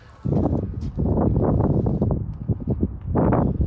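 Gusting wind buffeting a handheld phone microphone, mixed with handling and footstep knocks as the camera is carried along the side of a pickup truck.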